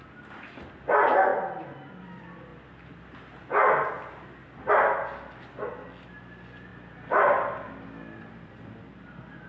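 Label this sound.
dog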